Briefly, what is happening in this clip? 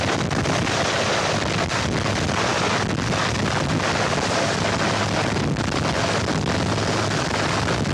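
Helicopter flying low with its engine running, its rotor downwash buffeting the microphone as loud, steady wind noise.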